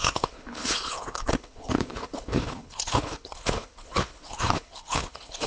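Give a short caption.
Blue-coloured ice cubes being bitten and chewed: a dense, continuous run of sharp cracks and crunches as the ice snaps between the teeth.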